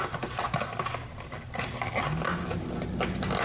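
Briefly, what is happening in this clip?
A cardboard coffee-capsule box being opened by hand, its paper insert and a capsule sleeve slid out: a series of short scratchy rustles and small taps.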